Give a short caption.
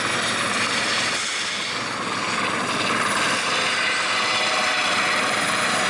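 Eurocopter EC130 helicopter flying low and close, a steady loud mix of turbine whine and rotor noise from its main rotor and Fenestron ducted tail rotor.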